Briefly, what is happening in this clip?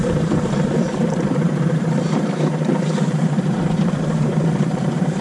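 Small aluminium boat's outboard motor running at a steady, even drone as the boat moves across the water.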